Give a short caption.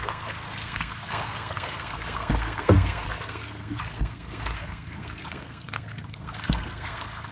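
Paddle strokes splashing water along a small outrigger canoe, with scattered knocks against the boat.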